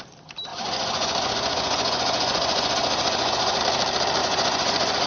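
Electric domestic sewing machine stitching a seam through layered fabric, starting about a second in, running steadily for four to five seconds and stopping just before the end.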